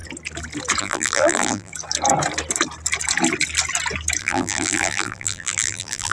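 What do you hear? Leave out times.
Water dripping and splashing irregularly, with small patters and clicks, as a multi-hook hand line with small fish on it is hauled into an outrigger boat and the fish are pulled off the hooks.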